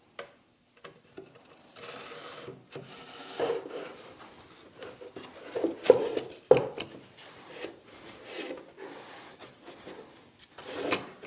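Wooden forms and boards being handled and fitted on a wooden workbench: pieces sliding and rubbing against each other, with scattered knocks as they are set down and positioned.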